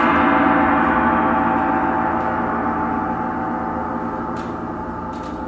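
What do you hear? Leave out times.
A struck cymbal ringing out, its many shimmering tones fading slowly and evenly after a single stroke.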